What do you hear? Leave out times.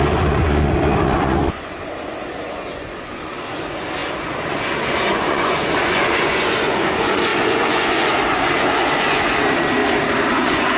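Twin-engine business jet at takeoff thrust.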